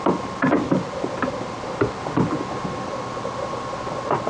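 Small screwdriver clicking and tapping irregularly against the screws and metal housing of a CCTV camera being dismantled, working at a stubborn screw that won't undo. A faint steady high hum runs underneath.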